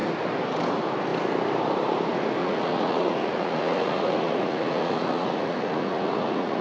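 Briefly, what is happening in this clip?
Street traffic.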